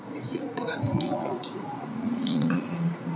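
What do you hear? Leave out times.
Eating sounds at a table: a scatter of sharp light clicks of chopsticks against bowls, over a faint steady hum.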